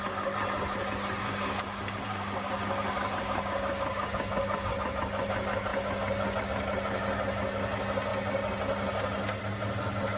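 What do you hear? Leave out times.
Electric meat-and-bone extruder running steadily under load, its motor humming and its auger pressing damp feed mash through a fine die plate to make feed pellets.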